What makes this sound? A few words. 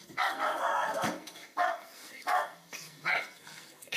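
dog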